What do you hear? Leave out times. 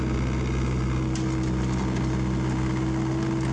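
Kobelco SK50 mini excavator's diesel engine running steadily while it digs and loads; its note briefly sags several times as the hydraulics take load.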